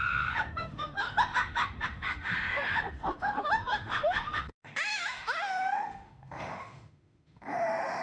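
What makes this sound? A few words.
dog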